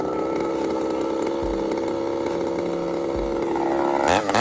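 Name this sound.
chainsaw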